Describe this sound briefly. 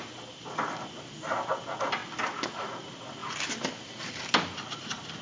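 Rustling and small clicks of hands handling thin wires and crimp connectors.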